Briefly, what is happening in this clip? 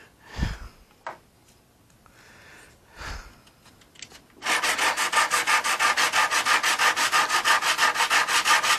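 Coarse 40-grit sandpaper rubbed back and forth in quick, steady strokes over a cured filler fillet at the wing root of a balsa model airplane, knocking down the high spots.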